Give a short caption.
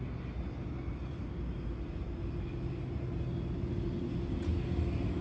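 A South Western Railway Class 701 Aventra electric multiple unit running into the platform: wheel-on-rail rumble with a steady whine, growing louder as the train approaches.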